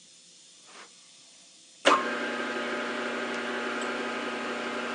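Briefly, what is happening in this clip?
Milling machine spindle motor.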